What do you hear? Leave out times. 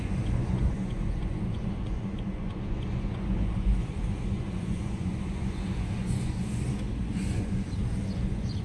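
Car engine and tyre-on-road noise heard from inside the cabin while driving in town.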